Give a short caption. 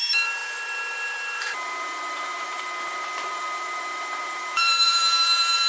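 Woodshop power tools running in a string of short takes that start and stop abruptly.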